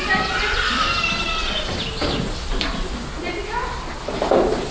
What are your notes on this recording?
inside a horse stable, the sound of eating and snorring horses, steps and kids on the cobble stone pavement, soundmap nrw - social ambiences and topographic field recordings